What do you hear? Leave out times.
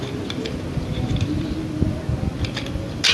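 Light plastic taps and clicks as a diecast model car's plastic interior tub is handled and fitted onto its plastic chassis.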